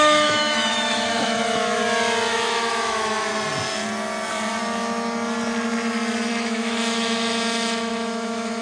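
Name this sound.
RC model motor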